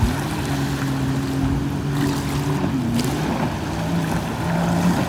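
Jet ski engine running out on the water, a steady drone whose pitch dips briefly twice as the throttle eases and comes back, then settles lower near the end, with wind on the microphone.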